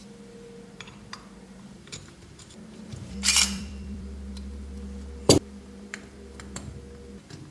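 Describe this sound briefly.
Metal parts of a model engine kit clicking and tapping against each other as they are handled and screwed together with a hex key.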